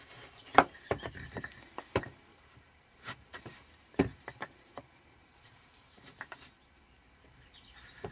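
Marking gauge being drawn along a block of lime wood, its pin scoring the surface in short scratching strokes, with scattered light clicks and knocks as the tool and block are handled and turned.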